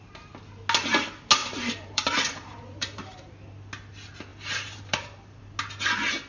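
A spoon scraping and knocking against a metal pan in a run of uneven strokes beginning about half a second in, as cooked tomato pulp is scraped out into a mixer jar.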